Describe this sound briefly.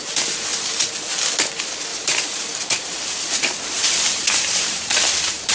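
A short-handled hoe chopping into leaf litter and soil, breaking ground for a garden bed.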